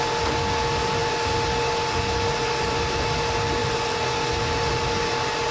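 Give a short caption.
Laguna SmartShop CNC router and its dust-extraction system running: a steady machine roar with a held whine.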